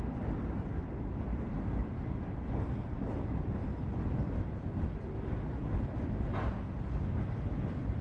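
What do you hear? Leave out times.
Freight cars of a CSX freight train rolling across a steel truss bridge: a steady rumble of steel wheels on rail with a continuous clatter of wheel clicks.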